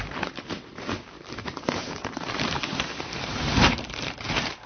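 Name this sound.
plastic packaging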